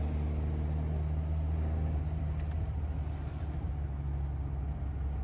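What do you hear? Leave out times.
Mitsubishi Colt L300 minibus heard from inside the cabin while driving fast: a loud, steady low engine drone mixed with road noise.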